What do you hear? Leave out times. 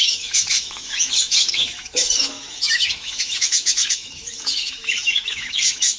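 A caged flock of budgerigars chirping and chattering continuously, many birds at once, with a few low thuds from movement in the cage.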